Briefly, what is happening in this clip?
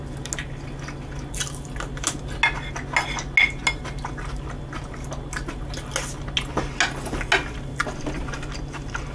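Cutlery clinking and tapping against plates and dishes while eating: irregular sharp clicks, sometimes two or three in quick succession.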